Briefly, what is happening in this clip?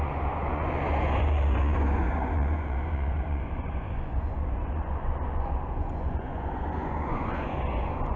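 Steady wind rumble on the microphone of a camera carried on a run, over road traffic.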